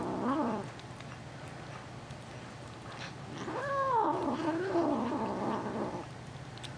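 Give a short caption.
A kitten gives three long, drawn-out yowling growls while eating at a shared food bowl, each rising and falling in pitch. It is guarding its food from the other kittens.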